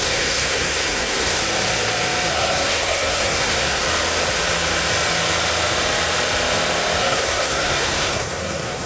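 Ridgid 14-inch abrasive cut-off saw (chop saw) with its 15-amp motor, the abrasive wheel grinding steadily through cast iron pipe with a loud, hissing grind. About eight and a half seconds in the sound drops in level and thins.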